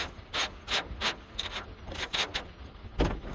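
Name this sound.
rake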